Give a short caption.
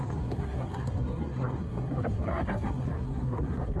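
Vehicle engine running at a steady hum while driving along, with wind buffeting the microphone in gusts.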